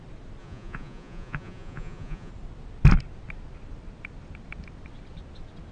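Bicycle and helmet-mounted GoPro jolting over a bumpy mowed grass trail: scattered light clicks and ticks, with one loud knock about two and a half seconds in.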